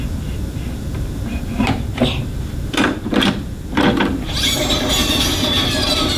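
A few knocks and clicks as a vinyl record is handled on a small portable turntable. About four and a half seconds in comes a loud scratchy rasp, sliding downward in pitch, as the record is pushed round by hand with the stylus in the groove.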